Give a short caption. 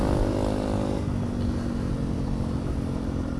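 Trail motorcycle engine running as it is ridden along a rough track, its pitch rising and falling with the throttle in several surges. Under it there is a constant low rumble of wind and road noise.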